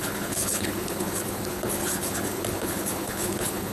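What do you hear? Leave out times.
Pen stylus tapping and scratching on a tablet screen while handwriting, irregular small clicks, over a steady low hum.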